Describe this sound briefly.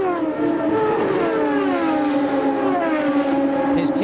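IRL Indy cars' V8 engines at full speed, passing one after another. Each engine note drops in pitch as the car goes by, so the sweeps overlap.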